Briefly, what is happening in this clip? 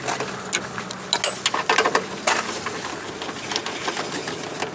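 Hand screwdriver backing out the screws that hold a plastic coolant reservoir, with a run of small clicks and scrapes. Several sharp knocks and clatters come as the tool and the plastic tank are handled.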